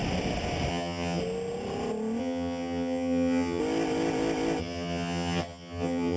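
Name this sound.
car engine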